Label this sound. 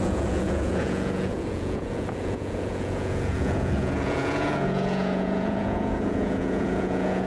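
car engine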